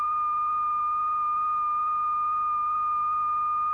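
A steady, unwavering high-pitched tone with a fainter overtone an octave above: the continuous sine-like tone that drives a cymatics diaphragm and sets the lycopodium powder on it flowing and rotating.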